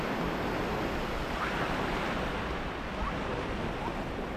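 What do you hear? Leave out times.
Sea surf breaking and washing up a stony shore.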